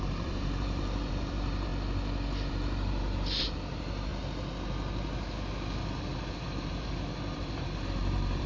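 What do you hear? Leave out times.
Diesel engines of a backhoe loader and tractors running steadily at a worksite.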